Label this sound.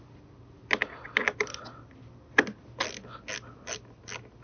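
ratchet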